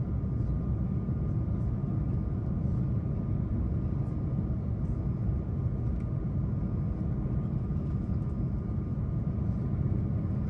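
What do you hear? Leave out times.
Airbus A340 cabin noise heard from a window seat over the wing on approach: a steady rush of airflow and the hum of its CFM56 turbofan engines, with a faint steady whine above it.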